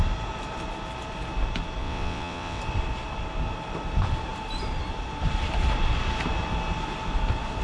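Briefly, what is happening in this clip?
Steady mechanical hum made of several high tones, over an uneven low rumble of wind buffeting the microphone that swells and fades.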